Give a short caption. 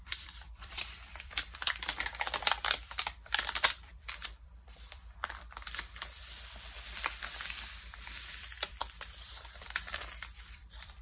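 Glossy magazine pages being handled and turned by hand: crisp, irregular crinkling and crackling of the paper.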